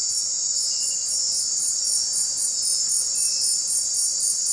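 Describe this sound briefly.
Night insect chorus: a steady, high-pitched shrilling of crickets and other insects.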